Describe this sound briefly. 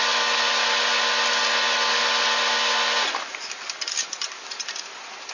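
A machine motor running at a steady, unchanging pitch.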